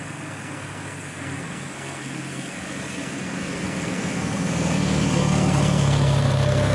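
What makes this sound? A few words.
crossing bell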